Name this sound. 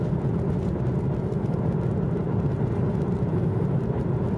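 airliner cabin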